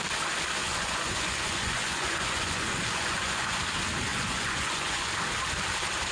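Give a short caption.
Steady heavy rainfall.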